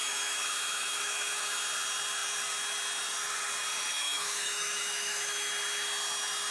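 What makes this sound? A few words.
hair dryer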